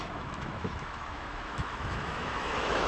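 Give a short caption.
Wind buffeting the microphone of a handlebar-mounted camera on a moving bicycle, with low rumble and scattered clicks and rattles from the bike rolling over a rough, patched road.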